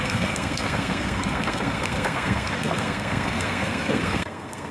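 Beef stew bubbling in a three-legged cast iron pot hung over an open hearth fire: a dense, even hiss with a few sharp pops. It stops suddenly about four and a half seconds in.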